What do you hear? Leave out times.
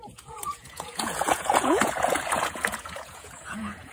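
A small dog in a life jacket splashing into the water and dog-paddling.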